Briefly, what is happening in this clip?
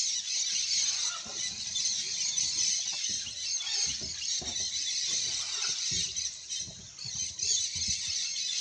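Large flock of dusky-headed parakeets calling together: a dense, continuous chorus of shrill, high-pitched screeches and chatter.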